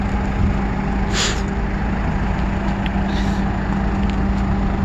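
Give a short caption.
Kia Bongo 3 one-ton box truck's diesel engine idling steadily.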